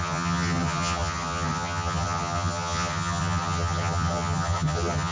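Pond water splashing and churning steadily as a school of common carp and Nile tilapia snatch feed at the surface, with faint small splashes throughout. Two or three low thumps come near the end.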